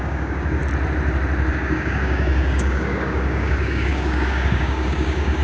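Small single-cylinder four-stroke motorcycle engine idling with a steady low putter of quick, even pulses, under a broad hiss that swells a little in the middle.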